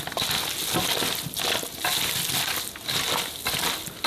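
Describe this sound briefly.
Wet chunks of salted radish and radish greens being tossed and mixed vigorously by gloved hands with chili flakes and seasoning in a stainless steel bowl.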